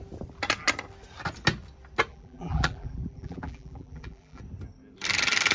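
Scattered metal clanks and knocks as the steel trim pistons and tools are handled. About five seconds in, a DeWalt cordless impact wrench starts running on a trim-cylinder pivot bolt. The impact wrench is the loudest sound.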